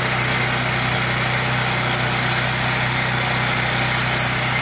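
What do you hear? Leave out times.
Small gasoline engine of a trailer-mounted mortar mixer running steadily while the mixer churns and bags of mortar mix are emptied in.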